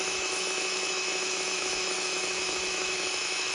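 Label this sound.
belt sander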